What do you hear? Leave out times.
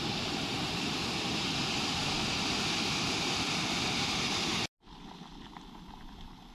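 A low rumble with a single click.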